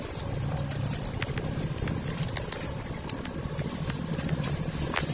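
Two puppies licking and chewing at dry soil: faint, irregular small mouth clicks and scratches, with one sharper click a little before the end.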